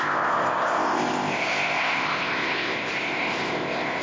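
Empty freight cars of a CSX train rolling past on the track, the wheels making a steady rushing noise that swells about a second in, with a faint steady whine over it.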